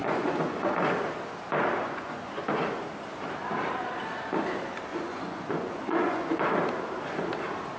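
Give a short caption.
Handling noise: irregular light knocks and taps as a glass bottle is handled on a tabletop while string is fitted around it.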